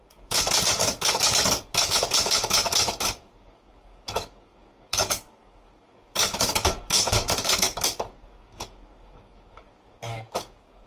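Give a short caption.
Olympia Traveller De Luxe manual portable typewriter being typed on.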